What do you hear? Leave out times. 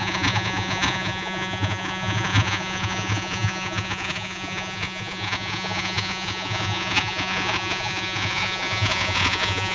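Swaraj 855 FE tractor's three-cylinder diesel engine running steadily under load as it pulls a rotary tiller through flooded paddy mud, with a churning, splashing hiss from the tiller and water over the engine hum.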